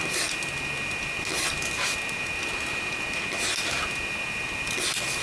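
Utility knife blade slicing through a small piece of leather on a cutting mat: five short cuts as the edge is trimmed, the last two the sharpest.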